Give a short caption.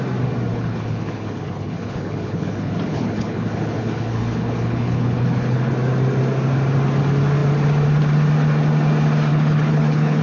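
Car engine running under way with steady road noise.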